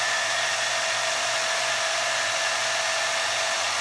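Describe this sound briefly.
Bauer 10 amp variable-speed portable band saw running with a steady motor whine as pieces of wood are fed into its blade and cut.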